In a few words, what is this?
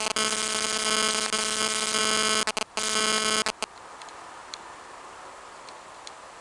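buzz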